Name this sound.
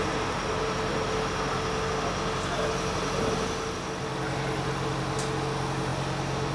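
crane engine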